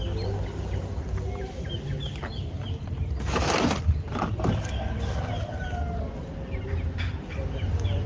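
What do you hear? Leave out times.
Chickens clucking now and then over a steady low rumble of wind on the microphone.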